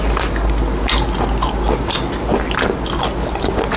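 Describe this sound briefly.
Close-miked eating: biting, tearing and chewing grilled lamb meat off the rib bones, with many short crisp crunches and clicks throughout.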